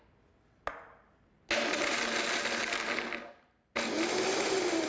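Vitamix blender grinding whole hazelnuts into a fine meal. It runs in two bursts of a couple of seconds each with a short pause between them, after a sharp click about a second in.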